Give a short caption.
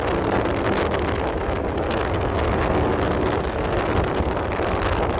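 Wind and road noise rushing past a moving car at expressway speed, buffeting the phone's microphone.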